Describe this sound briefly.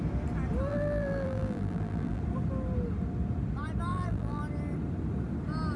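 Automatic car wash dryer blowers heard from inside the car: a loud, steady rumble with a thin steady whine above it, as the air drives the water off the car.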